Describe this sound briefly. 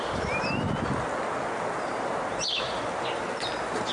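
Domestic hens feeding.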